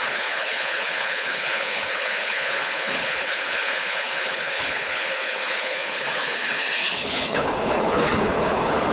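Heckert CW 1000 horizontal machining centre at work: a loud, steady hiss for about seven seconds that stops abruptly, followed by a fuller mechanical running noise with a few clunks near the end.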